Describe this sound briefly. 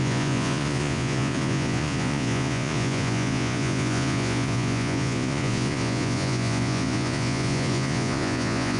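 A small engine running steadily at an even speed, a constant hum with a steady hiss over it.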